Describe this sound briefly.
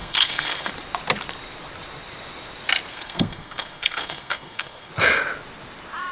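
Fishing rod and spinning reel being handled in a canoe while a lure is snagged in a tree.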